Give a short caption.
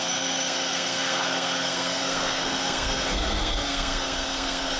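HOMDOX 2000/2600 psi electric pressure washer running, its motor and pump giving a steady whine over the hiss of the spray hitting the side-by-side's bodywork.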